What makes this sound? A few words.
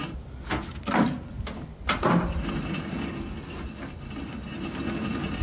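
dock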